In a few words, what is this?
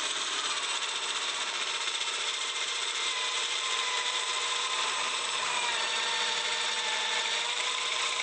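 electric drill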